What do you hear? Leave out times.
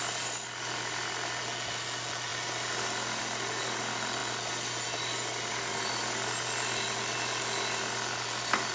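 Bench grinder running with a wire wheel: a steady motor hum under the even hiss of the wire brush scrubbing rust off a steel VW Beetle pedal-cluster part.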